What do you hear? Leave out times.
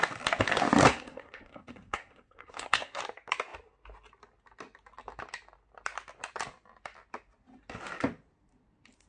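Clear plastic packaging crinkling as it is handled and pulled open.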